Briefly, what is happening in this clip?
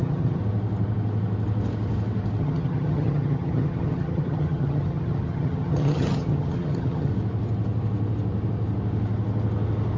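Semi truck's diesel engine droning steadily at highway cruising speed, heard inside the cab along with road noise.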